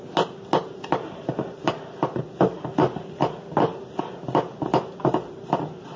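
Buttered graham cracker crumbs being stirred by hand in a glass bowl, with sharp clicks against the glass about three times a second.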